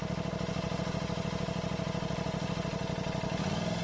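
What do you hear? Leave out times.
A 2020 Aprilia RS660's 659 cc parallel-twin engine with a Mivv aftermarket exhaust idles steadily.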